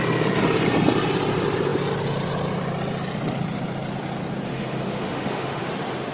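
Propeller engine of a World War II fighter plane droning as it flies away, growing steadily fainter, its pitch sliding slightly lower at first.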